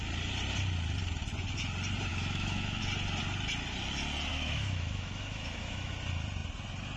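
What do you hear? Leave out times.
Small three-wheeler and mini-truck engines running as they drive slowly past through a muddy, potholed road.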